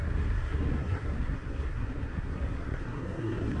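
Royal Enfield Interceptor 650's parallel-twin engine running steadily at cruising speed through aftermarket exhausts, a low even rumble with a rush of wind and road noise over it.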